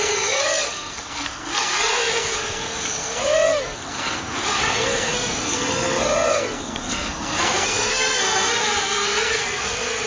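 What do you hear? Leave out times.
Racing quadcopter's DYS 2206 2000 kV brushless motors and propellers whining in flight. The pitch climbs sharply and drops back again and again as the throttle is punched.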